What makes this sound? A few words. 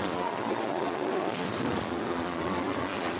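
ride car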